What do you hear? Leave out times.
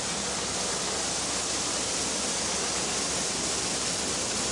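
Corn thresher running under load as ears of corn are fed in, a steady, even noise of the threshing drum with kernels pouring out and cobs and husk being thrown clear.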